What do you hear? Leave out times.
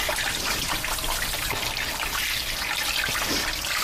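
Kitchen tap running with water splashing over hands as they are washed under it.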